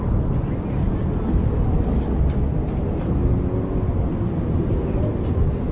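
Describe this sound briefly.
Busy city street ambience.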